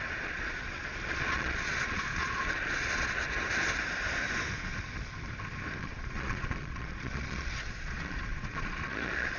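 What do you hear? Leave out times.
Fanatic FreeWave 76 windsurf board skimming over chop: a continuous rush of water and spray along the hull that swells and eases as the board meets the waves.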